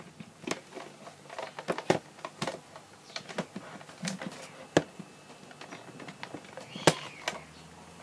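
Irregular light clicks and knocks, about one or two a second, with a sharper knock near the end: handling noise from the recording device while its lens is covered.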